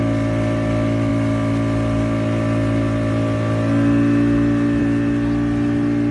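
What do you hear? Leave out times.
The engine of a watercraft towing a banana boat, running at steady high speed with water rushing in its wake.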